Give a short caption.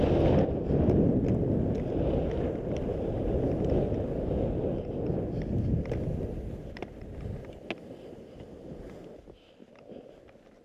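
Wind rushing over a GoPro's microphone while skiing down a groomed run, with skis hissing and scraping on the snow.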